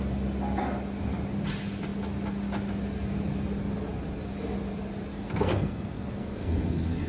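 Hydraulic plate rolling machine running with a steady hum, with a few short metallic knocks, the loudest about five and a half seconds in.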